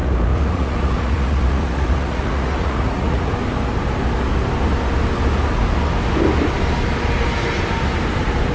South Deering, Chicago, IL, USA - Guns of New Year 2014
Recording gun shots from neighbors to bring in the new year.